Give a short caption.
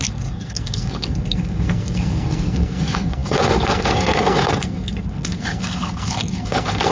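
Close-up chewing and crunching on crispy fried chicken and fries, with many short crunchy bites spread through the stretch.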